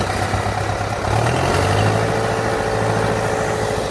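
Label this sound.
combine harvester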